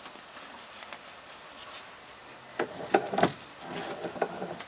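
Handling noise and short high squeaks as a towel-wrapped 9mm pistol barrel is clamped in a bench vise. They come in two bursts, about three and four seconds in, after a quiet start.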